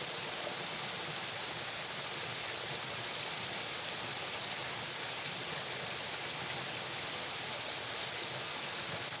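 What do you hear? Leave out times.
Irrigation channel water flowing steadily: a constant even rush.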